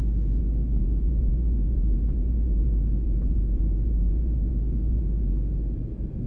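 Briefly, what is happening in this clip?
Steady cabin rumble of a jet airliner in flight, engine and airflow noise heard from a window seat.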